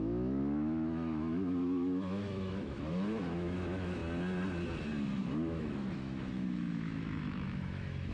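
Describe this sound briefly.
Motocross dirt bike engine heard up close from the bike as it is ridden hard, its pitch sweeping up and dropping back again and again as the rider works the throttle.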